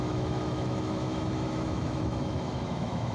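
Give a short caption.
Motorcycle engine running while riding, with road noise, its pitch drifting slowly with speed.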